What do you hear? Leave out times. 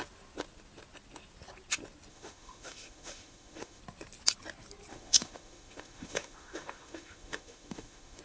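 Close-miked chewing and wet mouth sounds of someone eating spicy chicken curry with rice, dotted with many sharp crunchy clicks.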